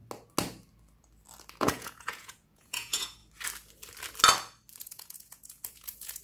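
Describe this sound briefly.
Thin plastic wrappers crinkling and tearing as small wrapped items are unwrapped by hand, in irregular short crackly bursts with brief pauses between them.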